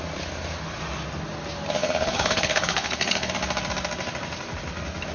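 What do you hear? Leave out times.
Road traffic with a steady low rumble.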